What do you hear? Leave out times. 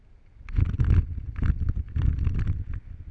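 Wind buffeting the microphone of a camera on a moving mountain bike, in uneven gusts, with the rattle and clatter of tyres running over a rocky dirt trail.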